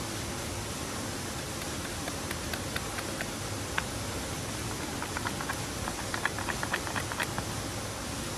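Steady rushing of a river, with scattered light clicks and taps over it that come in a quick run between about five and seven and a half seconds in.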